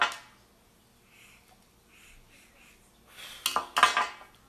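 A phone and other hard objects knocked and set down on a glass tabletop: a short clatter right at the start, a quiet stretch with a few faint taps, then a louder cluster of clattering knocks with a little ringing about three and a half to four and a half seconds in.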